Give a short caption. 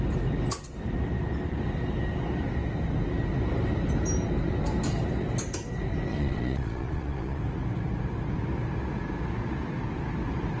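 E7 series Shinkansen running, heard from inside the car: a steady rumble and rush of running noise.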